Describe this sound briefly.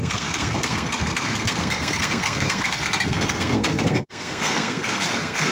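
Freight train of flat wagons rolling past, a steady rumble with fine wheel-on-rail clicking.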